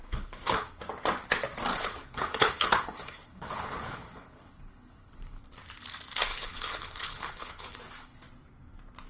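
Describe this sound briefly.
A sealed box of 2020-21 O-Pee-Chee Platinum hockey cards and its wrapping being torn open by hand.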